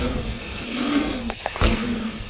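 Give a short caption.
Mountain bike's knobby tyres humming on a paved pump track.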